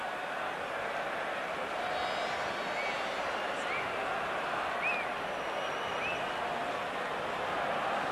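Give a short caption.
Steady crowd noise from a full football stadium, a constant wash of many voices.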